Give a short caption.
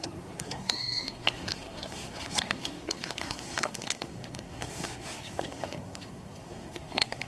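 Plastic vacuum-sealer bag crinkling and rustling as it is handled, with many scattered light clicks.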